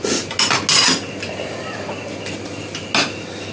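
Eating sounds at a meal table: a few short clicks and smacks, several close together in the first second and one more about three seconds in, from tableware and mouths.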